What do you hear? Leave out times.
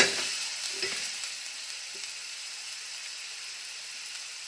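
Jalapeño pork sausage patty sizzling in oil in a wok: a steady high hiss.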